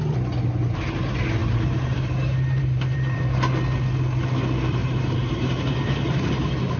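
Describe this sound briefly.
Diesel engine of a loaded 5-ton dump truck running and shifting in pitch as it drives and manoeuvres.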